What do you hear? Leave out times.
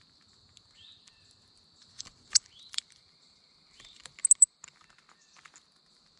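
Northern cardinals feeding on peanuts in the shell close to the microphone: scattered sharp clicks and taps of beaks on shells, with short high chip notes, over a steady high insect drone.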